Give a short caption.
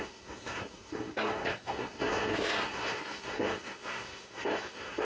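Irregular rustling and crinkling handling sounds from preparing bread stuffing.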